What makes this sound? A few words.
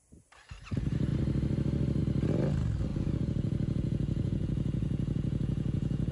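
motorcycle engine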